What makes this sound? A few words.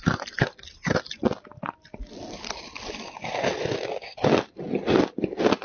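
ice crunching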